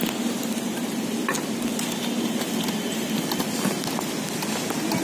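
Steady background hiss with scattered light clicks and ticks, one sharper click about one and a half seconds in.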